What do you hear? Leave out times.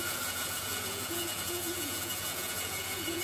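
Bandsaw running with its blade cutting into a solid agarwood log: a loud, steady whir with a high whine over it.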